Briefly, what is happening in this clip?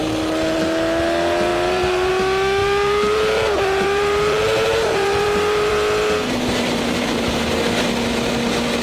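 Racing motorcycle engine heard from an onboard camera at full throttle.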